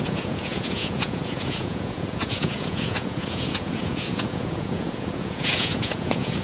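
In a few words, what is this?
crochet hook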